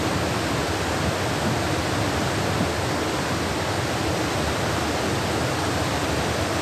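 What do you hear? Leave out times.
Steady hiss of steam from Talyllyn Railway No. 7 'Tom Rolt', a narrow-gauge steam tank locomotive standing with steam up.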